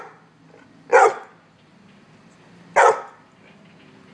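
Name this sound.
dog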